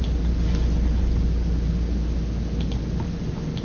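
Several faint computer mouse clicks, two close together near the end, over a low steady hum.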